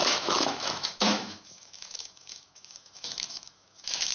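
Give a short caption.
Foil trading-card pack wrapper crinkling and tearing as it is opened.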